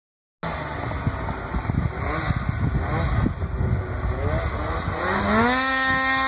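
Arctic Cat Firecat 600 snowmobile's two-stroke twin engine revving, its pitch rising and falling in a few surges. About four and a half seconds in it climbs to a loud, high, steady drone that cuts off sharply near the end.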